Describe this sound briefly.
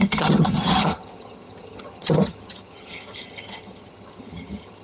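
Steel bar clamps being handled: screws turned, jaws rattling along the bars and metal clinking, in several bursts of clicks and knocks.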